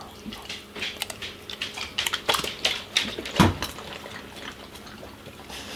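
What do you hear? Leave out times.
Siberian huskies licking wet homemade dog food off a spoon: scattered wet smacks and clicks.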